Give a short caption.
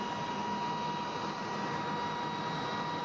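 Ampex 2-inch quadruplex videotape recorder running tape: a steady high whine over a constant hiss.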